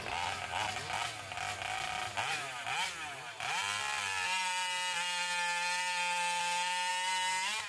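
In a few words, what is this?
chainsaw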